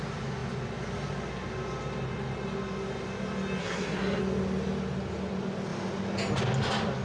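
A steady background hum, with a brief, loud clatter about six and a half seconds in, most likely the kitchen knife knocking and scraping on the marble slab where the besan dough strips are being cut.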